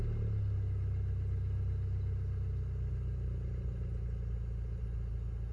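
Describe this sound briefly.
Toyota 86's 2.0-litre flat-four idling through a TRUST GReddy Comfort Sports GT-S Ver.1 aftermarket exhaust.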